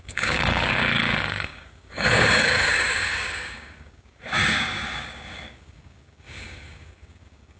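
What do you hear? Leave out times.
A man snoring in a put-on way.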